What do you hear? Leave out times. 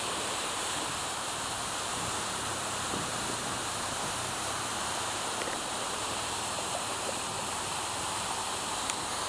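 A 55-metre waterfall roaring as it pours down a rock face: a steady, unbroken rush of water.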